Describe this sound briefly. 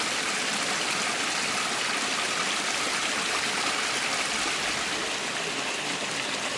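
Small mountain stream splashing down a little cascade over mossy rocks: a steady, even rush of running water.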